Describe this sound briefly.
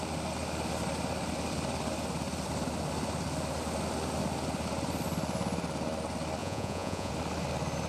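Rescue helicopter's turbine engines and rotor running steadily on the ground, with a high turbine whine.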